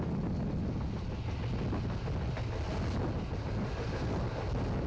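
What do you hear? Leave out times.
Wind buffeting a microphone held out of a moving passenger train's window, over the steady rumble of the coaches running on the rails.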